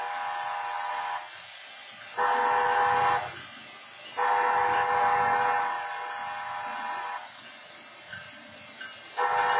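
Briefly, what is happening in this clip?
Train horns sounding the grade-crossing warning: four loud multi-tone horn blasts, long, short, long and long, from an approaching BNSF locomotive together with the crossing's stationary wayside horns.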